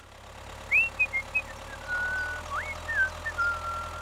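Tractor engine running steadily with a low rumble. From about a second in, a string of high whistled chirps and slides plays over it.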